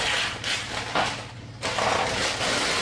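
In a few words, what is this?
baking paper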